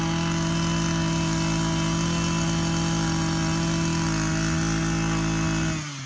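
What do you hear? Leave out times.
Maruyama BC20 20cc two-stroke brush cutter being pull-started with its spring-assisted recoil.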